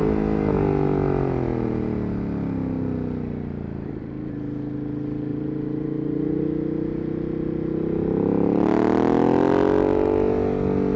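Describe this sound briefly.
Ducati Monster 1200S's L-twin engine under way, revs rising and falling through the bends.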